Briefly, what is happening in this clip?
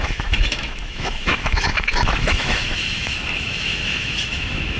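Sailboat under sail, its hull rushing through chop with the bow wave hissing and wind buffeting the microphone.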